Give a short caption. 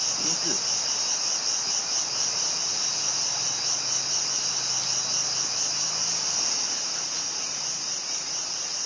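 A chorus of tropical rainforest insects keeps up a steady, high-pitched, pulsing drone, growing louder in a few steps.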